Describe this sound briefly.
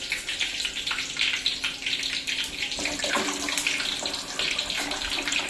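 Steady rushing hiss of a pot of water boiling hard over a gas burner.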